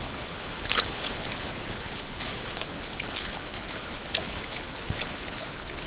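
A dog licking at hot fish and potatoes in a stainless steel bowl, still too hot to eat: faint scattered wet licks and small clicks.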